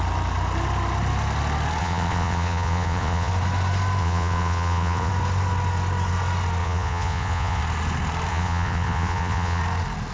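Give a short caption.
New Holland TT55 tractor's diesel engine running steadily under load while dragging a levelling harrow across the field, with a high wavering whine above the engine note.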